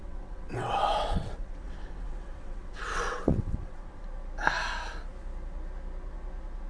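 A man breathing out hard three times, about two seconds apart, as he strains to hold a flexing pose. A low steady hum runs underneath.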